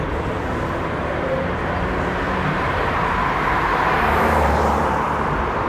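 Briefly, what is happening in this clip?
City street traffic.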